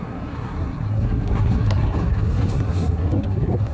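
Horse hooves clip-clopping at a walk: a scatter of irregular knocks over a steady low rumble.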